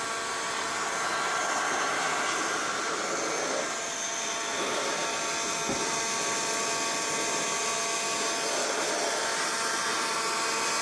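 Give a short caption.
An electric heat gun, a SKIL, running steadily, its fan motor whining with several steady tones.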